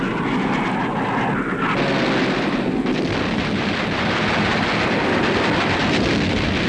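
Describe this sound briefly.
Piston-engined propeller aircraft running steadily.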